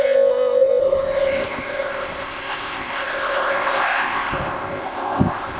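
Outdoor tornado warning siren sounding a steady single-pitched wail that fades away about two and a half seconds in, as a rushing noise swells up behind it.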